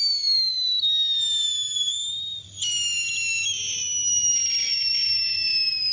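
Ground fountain firework spraying sparks with a loud, shrill whistle that slides slowly down in pitch. The whistle breaks off briefly about two and a half seconds in, then starts again higher and falls again.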